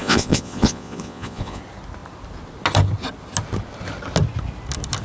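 Irregular sharp clicks and knocks: two loud ones in quick succession about half a second in, then a few scattered, fainter ones. This is handling noise from a phone being held and moved close to its microphone.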